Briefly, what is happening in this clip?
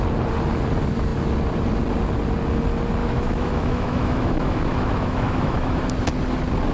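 Sportbike engine accelerating.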